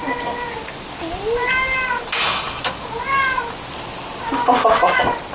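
Bengal kittens meowing, about four short meows that rise and fall in pitch. A loud sharp burst of noise comes about two seconds in, and a quick clatter of knocks near the end.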